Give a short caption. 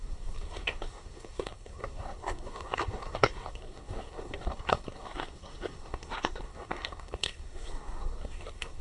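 Close-miked bites and chewing of cheese pizza: crisp crackles from the crust mixed with soft, wet mouth sounds, coming in clusters as each bite is chewed.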